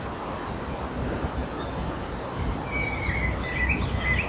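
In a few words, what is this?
bird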